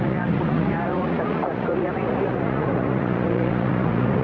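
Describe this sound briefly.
A woman speaking over a telephone line, her voice thin and hard to make out, with a steady hum running under it.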